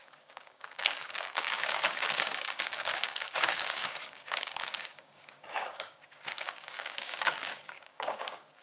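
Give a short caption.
A plastic Ziploc bag crinkling as it is opened and handled and cream-free Oreo cookies are dropped into it. Later, the cookies crunch and the plastic rustles under repeated strokes of a wooden rolling pin as they are crushed into crumbs inside the sealed bag.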